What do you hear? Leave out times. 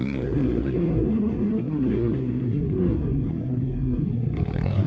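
Sport ATV engine running under load on a trail ride, its pitch rising and falling as the throttle is worked.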